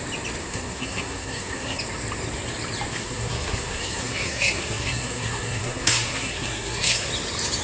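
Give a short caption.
Outdoor ambience.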